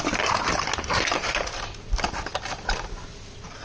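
Thin cardboard packaging being torn open and crinkled by hand: a run of sharp crackling rips, loudest at the start and again about a second in, thinning out to light rustling handling near the end.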